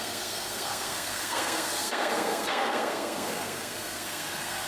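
Laser cutting machine cutting steel sheet: a steady hiss from the cutting head, with three sudden louder bursts of hiss a little over half a second apart about two seconds in, fading away within about a second.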